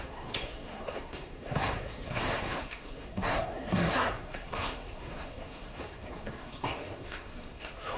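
Eating sounds: curd rice mixed and scooped by hand on a steel plate, and chewed, coming as irregular wet noises that are loudest about three and a half seconds in.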